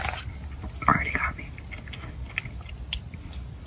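Close-miked chewing with small wet mouth clicks: a sharp click just after the start, a short louder mouth sound about half a second in, then faint scattered clicks.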